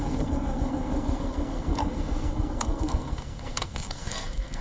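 Motorcycle engine idling at a standstill, a steady hum that fades about three seconds in, followed by a few sharp clicks.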